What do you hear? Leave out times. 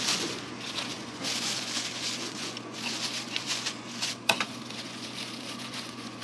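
Thin plastic bags rustling and crinkling in bursts as fried scallion bread sticks are bagged.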